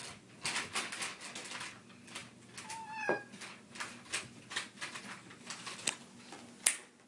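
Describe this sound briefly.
Kittens batting and chasing crinkly aluminium foil balls over carpet: scattered rustles and light clicks throughout.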